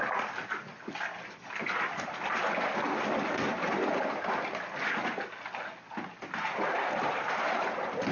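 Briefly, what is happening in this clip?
Water sloshing inside a waterbed, with the vinyl mattress creaking and crackling as a kitten walks and scrambles across it, and a few sharper knocks.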